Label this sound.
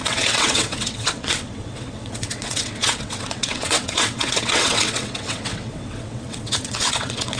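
card pack wrapper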